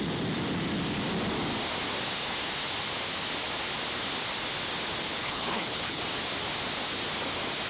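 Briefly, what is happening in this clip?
Jet engines of an F/A-18 Hornet-type fighter running on an aircraft carrier's catapult.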